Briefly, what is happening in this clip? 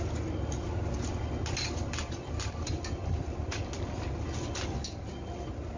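White tubes of a baby bed rail frame clinking and tapping against each other and the floor as they are handled, a scatter of short sharp knocks over a steady low hum.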